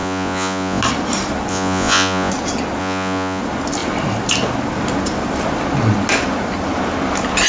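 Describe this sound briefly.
Spoon and fork clinking and scraping against ceramic plates while eating. It comes as a dozen or so short, sharp clinks at irregular intervals.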